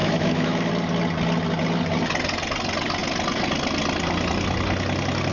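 Propane-fuelled forklift engine idling steadily, its note changing slightly about two seconds in.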